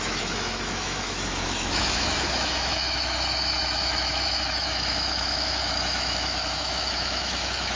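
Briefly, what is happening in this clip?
Steyr 8100 tractor engine running steadily under load while pulling a mounted disc plough through soil, with a dense rushing noise over the low engine drone.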